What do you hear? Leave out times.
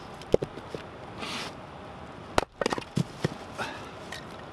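Hatchet splitting firewood on a wooden chopping block: a long run of sharp, irregularly spaced chops into the wood, some with the crack of a piece splitting off.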